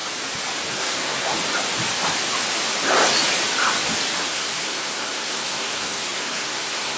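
Steady hiss of background noise, with a slight brief rise about three seconds in.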